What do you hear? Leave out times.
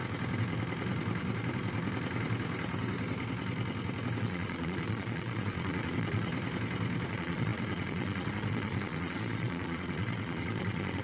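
Paddy thresher's spinning wire-loop drum running steadily as sheaves of rice are held against it to strip the grain: a continuous mechanical hum.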